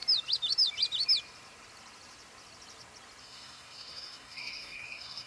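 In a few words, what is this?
songbird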